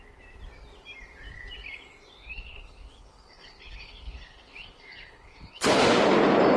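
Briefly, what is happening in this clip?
Songbirds chirping over a quiet woodland background.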